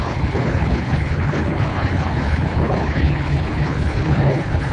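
Steady low rumble of road traffic on the elevated highway bridges overhead.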